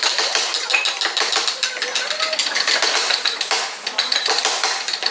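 Small hand carving chisel cutting and scraping fine detail into a hardwood relief, a quick irregular run of small clicks and scrapes as chips come away.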